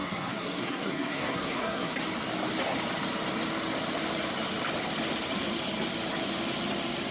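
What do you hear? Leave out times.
Engine of heavy demolition machinery running steadily, with a few short sharp knocks.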